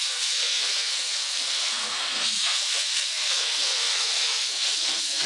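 Steam car-wash machine's hand nozzle blowing a steady, loud hiss of steam while it is worked over a car's plastic interior door panel to lift the dirt.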